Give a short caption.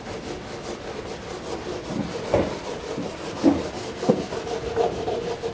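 Hands working over a clamped maple glue-up in bar clamps: irregular knocks and clicks from the clamps and boards, with hands rubbing along the wood between them.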